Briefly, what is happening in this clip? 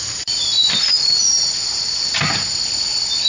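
Insects chirring steadily in two high bands.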